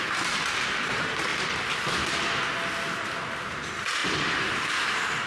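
Ice hockey play on an indoor rink: sticks and puck clacking and knocking against each other and the boards, over skates on the ice. There are about five knocks, the loudest a little over three and a half seconds in, and each one echoes in the hall.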